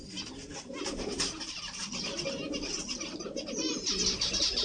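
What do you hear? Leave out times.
Flock of zebra finches calling, with stretches of rapid high-pitched chattering, over a low repeated cooing from another bird.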